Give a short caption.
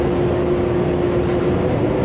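Diesel railcar running along the line, heard from inside the cabin: a steady engine hum mixed with wheel-on-rail noise.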